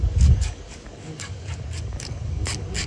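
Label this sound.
fishing reel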